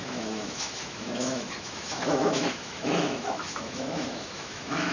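Puppies making a string of short growls and whines as they wrestle, about six calls in quick succession.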